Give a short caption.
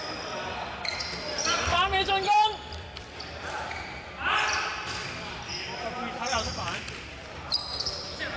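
Basketball game sounds in a large indoor gym: the ball bouncing on the wooden court and players calling out, echoing around the hall.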